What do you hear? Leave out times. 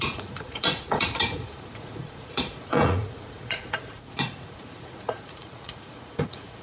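Chopsticks clicking and tapping against a stainless steel pot and a ceramic bowl while braised pig's trotters are lifted out and set in the bowl. Irregular sharp clicks, some in quick clusters.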